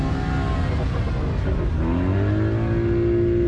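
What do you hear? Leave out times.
Sports car engines as cars drive out past the crowd: one engine passes early on.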